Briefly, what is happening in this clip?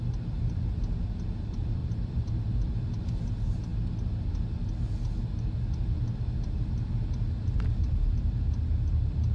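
Road noise inside a moving car's cabin: a steady low rumble of the engine and tyres.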